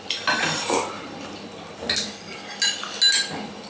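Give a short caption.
Eating at a table: forks and ceramic spoons clinking against steel plates and ceramic bowls in scattered, irregular clicks.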